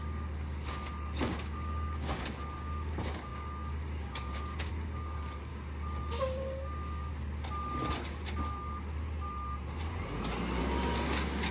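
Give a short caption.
Natural-gas automated side-loader garbage truck: the engine revs as the hydraulic arm works.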